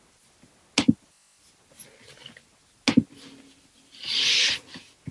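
Computer mouse clicking: two sharp clicks, about half a second in and again about two and a half seconds in, each a quick pair of strokes. A brief soft hiss follows about three and a half seconds in.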